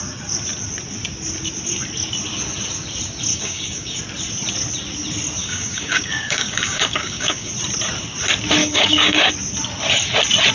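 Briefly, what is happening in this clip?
A large katla fish being cut into steaks on a boti, the upright kitchen blade.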